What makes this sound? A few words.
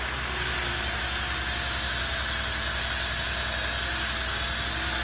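angle grinder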